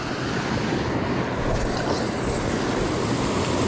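Boat engine idling with a low steady hum, under wind buffeting the microphone.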